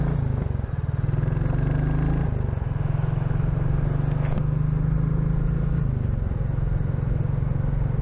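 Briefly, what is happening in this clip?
Royal Enfield Classic 350's single-cylinder engine idling with an even, pulsing thump.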